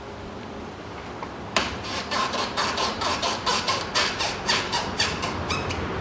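Rubber power-steering hose being worked off its fitting by hand: a quick, irregular run of squeaks and clicks, about four or five a second, starting about one and a half seconds in and lasting some four seconds.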